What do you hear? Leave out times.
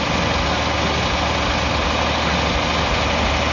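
Fire truck engine idling steadily under the raised aerial platform.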